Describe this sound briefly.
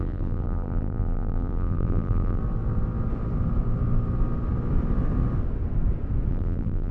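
Yamaha Sniper 155 R's 155 cc liquid-cooled single-cylinder engine pulling under acceleration while being ridden, over a low wind rumble.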